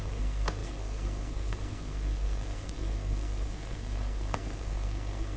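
Occasional single sharp clicks from working at a computer, about five spread irregularly, over a steady low hum.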